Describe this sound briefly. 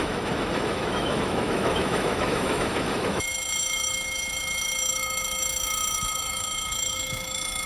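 A metre-gauge Mallet steam locomotive and its coaches running past, wheels clicking over the rail joints.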